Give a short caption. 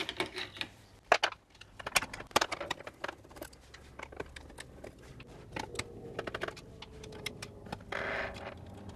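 Scattered small clicks, taps and rattles of hands working the battery section of a Yale smart lock's door handle, pulling out the plastic battery cover and the AA battery pack.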